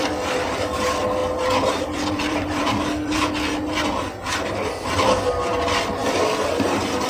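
A spoon stirring and scraping through thick, stringy haleem in an aluminium pot, in repeated irregular strokes.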